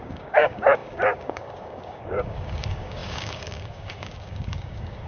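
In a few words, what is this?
dog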